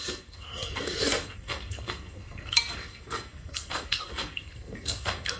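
Slurping and chewing of kimchi sujebi soup, with metal spoons and chopsticks clicking against ceramic bowls many times.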